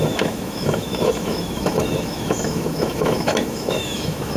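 Scattered light metallic clicks and taps as a screwdriver works the mounting screw of a Model A Ford vacuum wiper motor, the two sharpest about two and three and a half seconds in. Short high chirps repeat steadily in the background.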